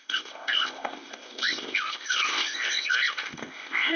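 An animal's short, high-pitched whining squeaks, about seven calls spread across the four seconds, each bending up and down in pitch.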